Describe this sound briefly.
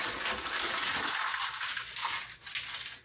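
Rustling and crinkling of bags and belongings being handled.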